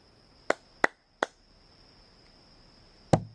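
Six short, sharp clicks: three about a second in, then three more in quick succession near the end.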